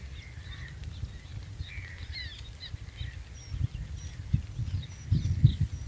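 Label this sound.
birds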